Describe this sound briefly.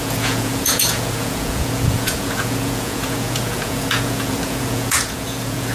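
HyPar plastic building-toy panels and connectors clicking as they are pushed and snapped together by hand.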